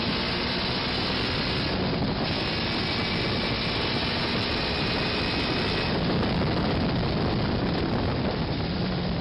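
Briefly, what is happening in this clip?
Small air-cooled engine of a homemade buggy running under way, its pitch rising and falling with the throttle, with a raspy, buzzing note.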